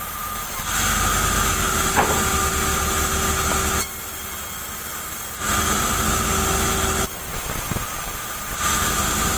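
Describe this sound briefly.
Band sawmill running, its blade sawing through a durian log, with a steady whine over a hissing rasp.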